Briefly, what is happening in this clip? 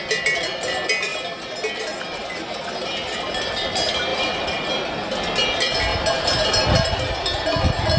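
Many livestock bells clanking and ringing without pause, from a large flock of sheep on the move and grazing cows, with sheep bleating now and then.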